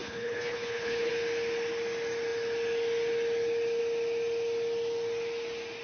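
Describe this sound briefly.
Bissell PowerForce Bagged upright vacuum running steadily, its nozzle drawn over fabric chair upholstery. A steady motor whine sits over the rush of suction, with frequent short crackles as the nozzle works the cloth.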